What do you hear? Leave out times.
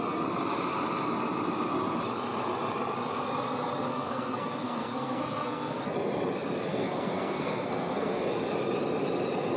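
Long-wand propane torch running with a steady rushing hiss as its flame chars dry wooden stair treads.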